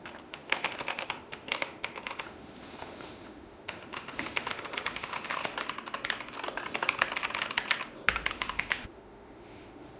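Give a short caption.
Cosmic Byte CB-GK-11 mechanical keyboard with brown switches being typed on in fast bursts of key clacks with short pauses between them.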